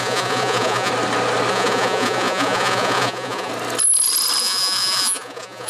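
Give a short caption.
Bridgeport milling machine spindle running steadily with a drill bit cutting into a steel flywheel blank.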